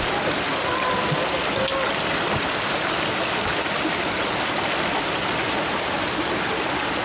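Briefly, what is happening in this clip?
Water of a rocky stream spilling over a small waterfall into a pool: a steady rushing.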